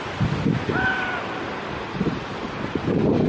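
Wind buffeting the microphone in irregular gusts, with a single short bird call about half a second in.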